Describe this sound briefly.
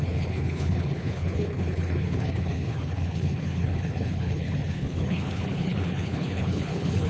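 Steady low rumble of road and engine noise inside a coach cruising at motorway speed.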